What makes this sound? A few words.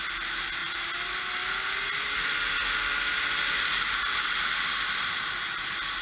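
snowmobile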